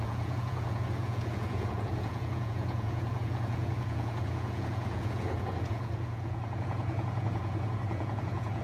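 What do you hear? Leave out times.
Whirlpool 7LSR8244FQ1 top-load washing machine in its spin cycle, basket and agitator turning together: a steady low motor hum with the whir of the spinning tub.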